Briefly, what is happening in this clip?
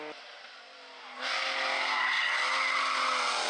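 A series of rally cars driven flat out on a tarmac stage. The engines rev hard, climbing in pitch and dropping sharply at each gear change, and the tyres squeal as the cars slide through the bends.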